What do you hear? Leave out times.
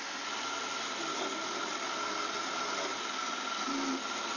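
Small benchtop mini wood lathe running with a steady high motor whine while a hand-held turning tool scrapes the spinning wooden blank.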